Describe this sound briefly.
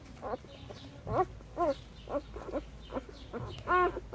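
Newborn puppies squeaking and whimpering.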